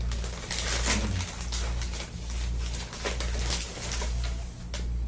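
Thin plastic shopping bag and clear plastic packaging rustling and crinkling as a hand rummages and pulls items out, over a low pulsing hum.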